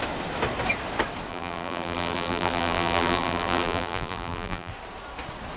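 Narrow-gauge passenger carriages rolling past close by, their wheels clacking irregularly over the rail joints. A rush of wheel and rail noise swells in the middle.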